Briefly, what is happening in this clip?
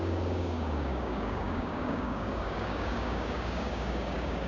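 Road traffic: cars and a van driving past one after another, engine hum and tyre noise swelling and fading as each goes by.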